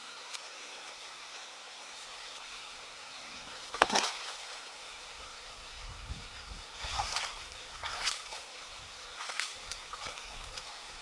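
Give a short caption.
Steady rush of a shallow, rocky forest stream.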